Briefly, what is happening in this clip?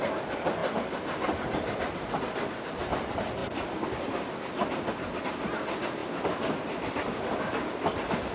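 Steam train under way, its wheels clicking steadily over the rail joints.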